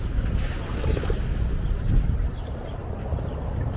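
Wind buffeting the microphone in an uneven low rumble, over the wash of lake water against the shore.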